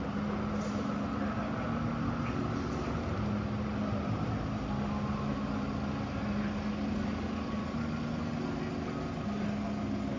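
Street traffic: cars creeping and idling in a narrow city lane, with a steady low engine hum.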